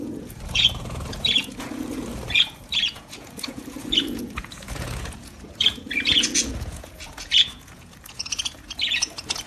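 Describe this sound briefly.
A flock of budgerigars chirping and chattering, short high chirps coming thick and fast, with wings fluttering now and then.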